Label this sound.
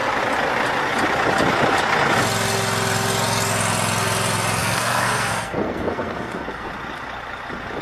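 machine engine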